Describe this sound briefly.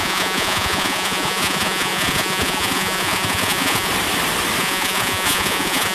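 Mountain stream rushing and splashing over boulders in small cascades, a steady, unbroken roar of water.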